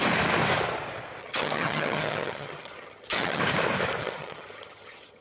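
Three shots from a Rock Island Armory VR60 12-gauge semi-automatic shotgun, about a second and a half apart, each a sharp bang followed by a long fading tail.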